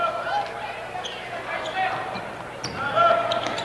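Basketball game sounds in a gym: a ball being dribbled on the hardwood floor and several short, high sneaker squeaks, over a steady background of crowd noise.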